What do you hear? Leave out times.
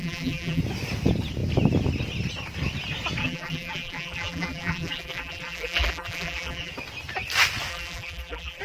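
A small flock of chickens, hens with chicks, clucking and peeping continuously as they peck feed off a plastic tarp, with many light taps of beaks on the tarp.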